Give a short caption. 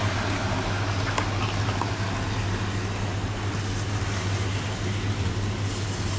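A steady low hum under an even hiss of room noise.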